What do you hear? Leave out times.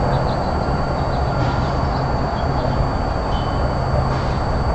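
Steady outdoor background hiss and low hum with a constant faint high-pitched whine, broken by a few faint ticks.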